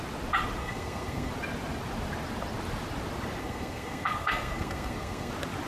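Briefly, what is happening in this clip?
Wild turkey hen calling.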